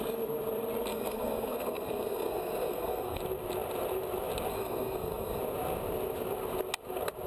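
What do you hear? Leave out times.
A mountain bike rolling over paving stones and asphalt, picked up by a camera riding along on it: steady, loud tyre and rolling noise with rattling from the bike.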